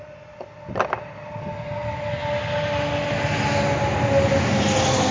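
A motor vehicle going by: its noise builds over a few seconds, carrying a steady whine that slowly falls in pitch. A short knock comes about a second in.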